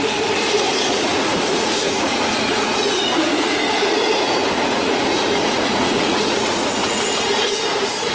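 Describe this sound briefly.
Freight train of double-stack container well cars rolling past close by: steady, loud wheel-on-rail noise from the passing cars.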